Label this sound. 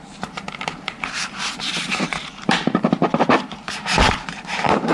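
plastic wrap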